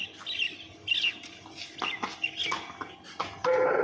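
Small birds chirping, with a few sharp clops of a horse's hooves on brick paving. Near the end comes a loud dog bark.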